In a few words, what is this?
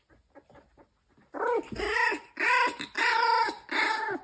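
puppy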